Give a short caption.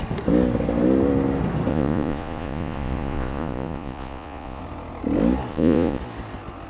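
Beta RR 300 two-stroke enduro motorcycle engine running under a rider.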